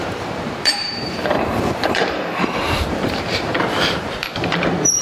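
Metal clinks and knocks as a frozen bronze bushing is set into the heated bore of a cast clutch arm under an arbor press, with one sharp ringing clink about half a second in and another a little over a second later.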